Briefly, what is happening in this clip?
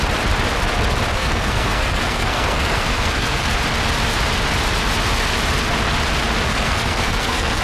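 Lotus sports car at speed on a racing lap: a dense, steady rush of wind and road noise.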